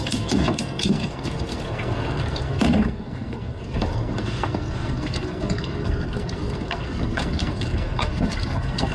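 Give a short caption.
Hand tools clicking and knocking on PVC water pipes at a plastic water tank, over a steady low hum.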